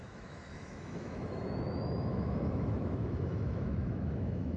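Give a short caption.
Cirrus SF50 Vision Jet's single Williams FJ33 turbofan with a high whine that rises, holds, dips and climbs again.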